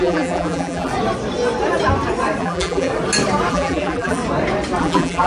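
Background chatter of many diners talking at once in a busy restaurant, with a single sharp click about three seconds in.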